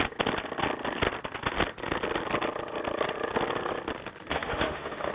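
Yamaha Grizzly ATV engine running steadily, with frequent knocks and rattles over it.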